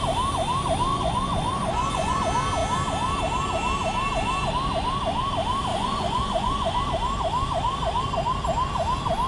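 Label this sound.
ambulance siren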